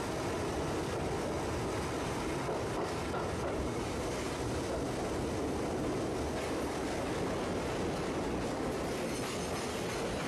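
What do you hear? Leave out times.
R62A subway train running steadily through a tunnel, heard from aboard: loud continuous wheel-on-rail and motor noise with occasional knocks from the rails.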